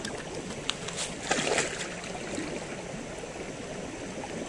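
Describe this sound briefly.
Steady flowing water, with a handful of short, louder sounds over it.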